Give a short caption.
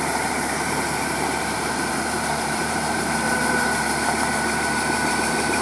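Combine harvester running steadily while unloading grain through its auger spout: an even mechanical din from the engine and threshing machinery, with a faint steady whine.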